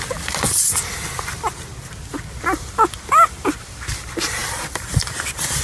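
Five-day-old rough collie puppies squeaking: a cluster of short, high, rising-and-falling cries around the middle. Crisp rustling and knocks from handling on the bedding come about half a second in.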